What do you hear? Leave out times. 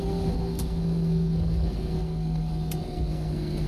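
Jet airliner cabin noise just after landing.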